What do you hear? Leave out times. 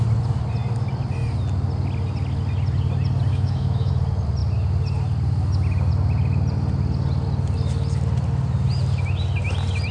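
Outdoor park ambience.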